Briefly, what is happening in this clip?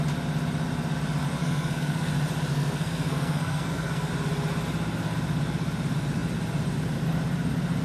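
Underfloor Cummins diesel engine of a Class 156 diesel multiple unit working under power as the train pulls away from a station, heard from inside the passenger saloon as a steady low drone over wheel and track noise.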